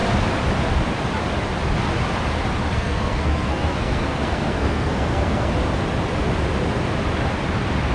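Wind buffeting the microphone: a steady, fluttering low rumble over an even hiss.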